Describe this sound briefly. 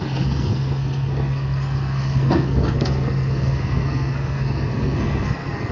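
Diesel dump truck engine running with a steady low hum, with wind buffeting the microphone.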